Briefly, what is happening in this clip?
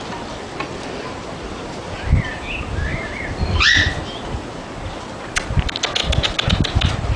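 White Puli puppies at play.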